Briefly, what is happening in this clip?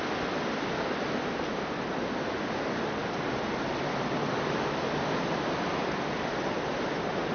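Sea surf rushing steadily: an even, unbroken noise of waves on the shore.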